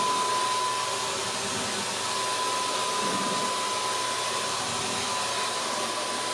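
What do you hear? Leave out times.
Wagner Flexio 590 HVLP paint sprayer running while spraying: a steady rushing air hiss from its turbine with a constant high whine.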